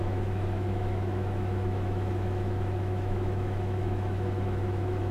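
Steady low background hum with a faint hiss, unchanging throughout, with no distinct events.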